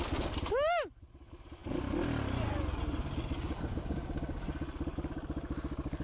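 Dirt bike engine running at low throttle with a steady, even firing pulse, getting louder and rougher from about one and a half seconds in. About half a second in, a short high call rises and falls over it.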